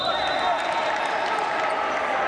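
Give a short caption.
A basketball being dribbled and bounced on a hardwood gym floor during play, a run of repeated thuds throughout. The sound echoes in a large sports hall.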